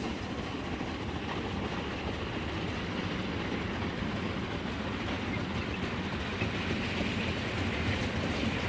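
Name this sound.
steam train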